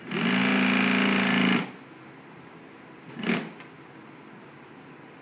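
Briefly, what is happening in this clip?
Juki industrial single-needle sewing machine stitching in stop-start runs.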